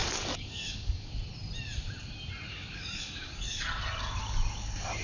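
Wild turkey gobbling about four seconds in, a quick rattling call, with songbirds chirping throughout.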